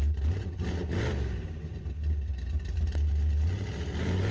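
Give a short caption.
1985 Chevy C10's ZZ4 350 small-block V8 running loudly through long-tube headers and Spintech Pro Street 6000 mufflers.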